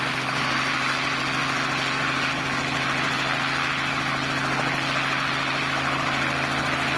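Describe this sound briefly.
Robinson R44 helicopter running on the ground with its main rotor turning: a steady engine and rotor drone.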